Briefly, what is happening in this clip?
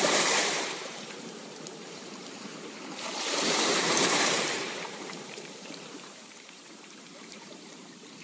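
Small ocean waves breaking and washing up a sandy beach.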